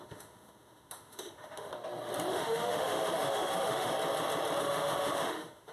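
Electric sewing machine starting up about one and a half seconds in, its motor whine rising and then holding steady as it stitches around fabric bunny ears; it stops about a second before the end. A few light handling clicks come before it starts.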